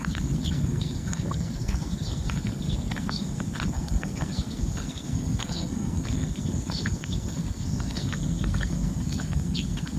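Footsteps crunching irregularly on a gravel and dirt path, over a low rumble and a steady high whine.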